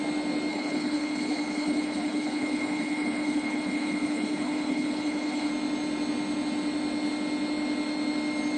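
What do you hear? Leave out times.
Steel pipe induction annealing line running: a steady machine hum with a high, even whine.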